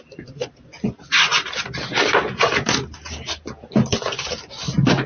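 Paper rustling and rubbing as a picture book's pages are handled and turned, in two soft spells of rustle with a few small ticks.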